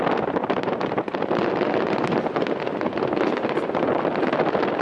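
Distant fireworks display: a dense, continuous crackle of many small sharp pops over a steady rushing noise.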